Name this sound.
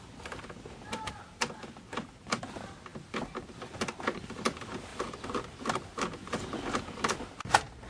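screwdriver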